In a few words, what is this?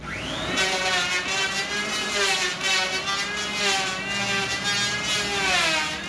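power planer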